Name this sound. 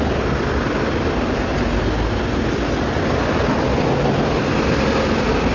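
road traffic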